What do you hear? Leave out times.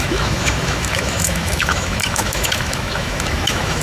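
Close-up eating sounds: lip smacking, chewing and sucking.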